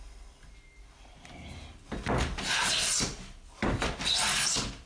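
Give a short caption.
Low-angle jack plane with a 38-degree bevel-up blade cutting along mahogany.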